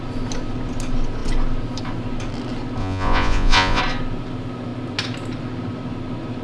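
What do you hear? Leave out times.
Small clicks and taps of fingers and metal parts as the primer hose is worked off a snowblower's Tecumseh carburetor by hand.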